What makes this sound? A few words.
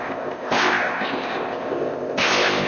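gunfire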